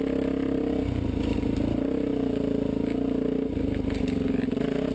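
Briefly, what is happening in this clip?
Dirt bike engine running on a trail ride, its pitch rising and falling with the throttle, heard from a camera mounted on the moving bike.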